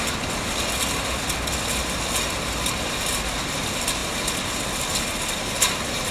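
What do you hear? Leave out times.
Steady running noise of a food-packaging production line and its conveyor, a continuous mechanical hum and hiss with a few faint clicks.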